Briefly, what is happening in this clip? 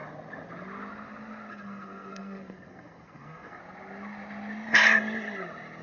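1994 Toyota Corolla doing donuts: engine held at high revs, the revs rising and dipping, with its tyres squealing and skidding on the tarmac.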